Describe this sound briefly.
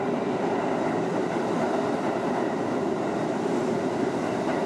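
New York City subway train running along the track in an underground station: a loud, steady rumble of wheels on rail.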